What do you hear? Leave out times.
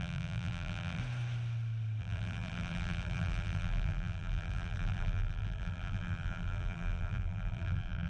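Kawasaki Versys 1000's inline-four engine running while riding, over a steady rush of wind and road noise. The engine note wavers a little in pitch.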